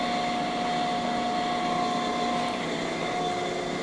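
Camshaft grinder running steadily, its motors and spinning grinding wheel giving an even hum with a steady whine, while the machine is set over to the next main journal of a Viper V10 camshaft.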